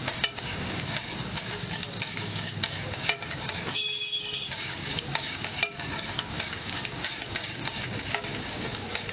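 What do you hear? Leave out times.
Metal spatula rapidly scraping and tapping a scrambled egg mixture on a large flat griddle (tawa), over a steady sizzle of frying.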